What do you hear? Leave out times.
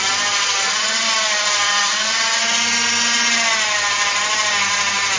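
Handheld rotary tool running with a small disc held against a brass lighter part, a steady whine whose pitch keeps sagging and recovering as the disc is pressed on and eased off.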